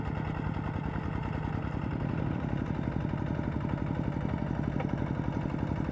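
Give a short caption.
Kubota RT120 walking tractor's single-cylinder diesel engine running steadily under load as its cage wheels churn through the mud of a flooded rice field.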